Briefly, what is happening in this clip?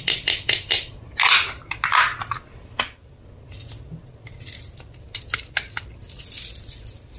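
Slime being handled, with scattered sharp clicks, crackles and soft crinkling rustles.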